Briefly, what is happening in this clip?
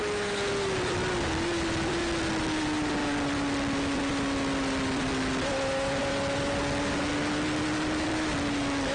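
Sport motorcycle engine heard from on board at track speed, very loud, its pitch sinking slowly into corners and climbing again on the exits, with a few short steps that could be gear changes. A constant rush of wind noise runs underneath.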